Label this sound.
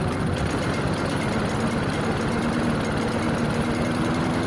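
lawn mower engine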